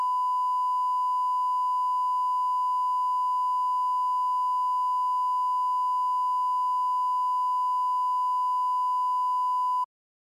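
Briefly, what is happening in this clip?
Steady 1 kHz broadcast line-up tone played with colour bars, a single unchanging pure beep.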